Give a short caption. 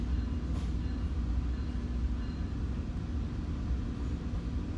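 Commuter train running between stations: a steady low rumble with a few sharp clicks scattered through it.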